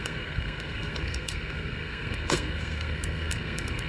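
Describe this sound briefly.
Scattered small clicks and crinkles of thin plastic protective film and fingernails on a hard plastic phone case as the film is picked at and peeled off.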